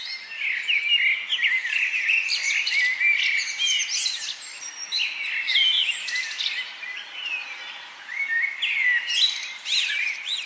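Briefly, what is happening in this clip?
Several small songbirds chirping and singing together in a busy chorus of quick, high twittering calls.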